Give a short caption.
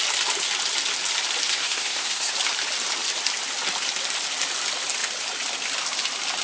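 Small waterfall trickling off a rock ledge and splashing onto stones below: a steady, unbroken splashing.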